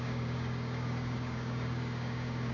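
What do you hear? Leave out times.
Steady drone of a single-engine piston airplane's engine and propeller in cruise, heard in the cockpit: a low, even hum with several steady tones.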